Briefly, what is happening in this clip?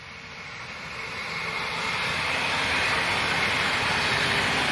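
A vehicle passing close by.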